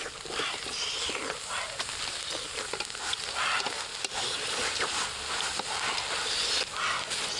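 Grasshoppers stirred and tossed with a spatula in a metal cooking pot over a wood fire: a dry rustling and crackling with many small irregular clicks and scrapes against the pot.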